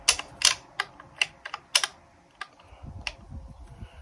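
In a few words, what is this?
hand tool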